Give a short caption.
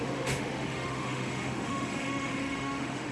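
A DD200 diesel-electric locomotive's engine runs steadily as it hauls a container freight train away, its note rising and falling slightly as it gathers speed.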